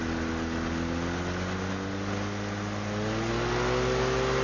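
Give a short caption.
RMZ-640 two-cylinder two-stroke engine running steadily on a trike frame.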